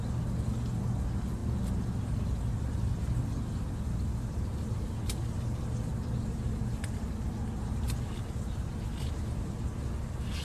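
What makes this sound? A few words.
scissors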